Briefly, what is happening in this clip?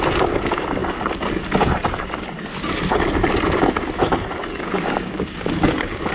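Mountain e-bike ridden along a rough trail: a steady rush of wind on the microphone with continual rattling and knocking from the tyres and frame over the ground.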